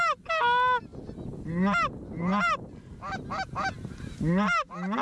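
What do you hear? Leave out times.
Goose honks and clucks.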